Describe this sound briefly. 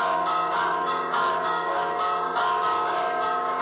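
Church bells ringing a repique at close range: a large bell and a smaller one, hanging fixed, struck rapidly by clappers pulled on ropes.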